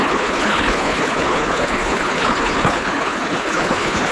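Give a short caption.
Creek water rushing steadily over a shallow riffle, the stream running high after rain.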